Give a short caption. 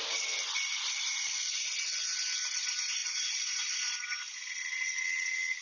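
WEN track saw switched on.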